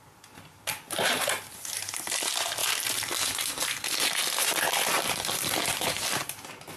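Foil wrapper of a Prizm basketball card pack crinkling as it is handled and opened. It starts with a sharp click about half a second in and crackles for several seconds before stopping near the end.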